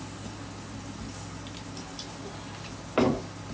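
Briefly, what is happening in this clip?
Hard knocks of things being set down on a counter.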